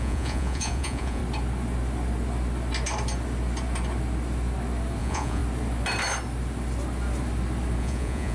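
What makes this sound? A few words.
spark plug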